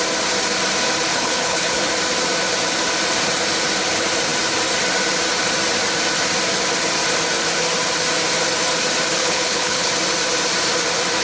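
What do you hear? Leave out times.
Chocolate ball mill line and the factory machinery around it running steadily: a constant mechanical hum of several held tones over a broad even hiss, with no change or knocks.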